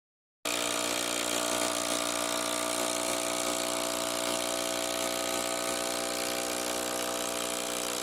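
Cordless impact driver hammering steadily at its fastest speed, driving a 250 mm sleeper screw into a wooden sleeper. It starts suddenly about half a second in and holds an even, unchanging note.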